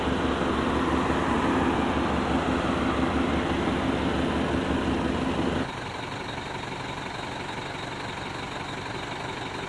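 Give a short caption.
A motor vehicle engine idling close by, with road traffic noise.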